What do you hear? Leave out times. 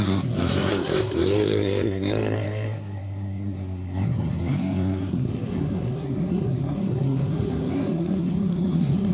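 Trail motorcycles riding past one after another, their engines running and revving.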